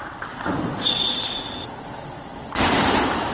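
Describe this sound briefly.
Table tennis play in a large hall: a few light clicks and a short high squeak.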